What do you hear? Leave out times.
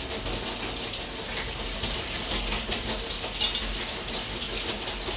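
Kitchen tap running steadily into the sink while raw beef is rinsed under it to wash out the blood.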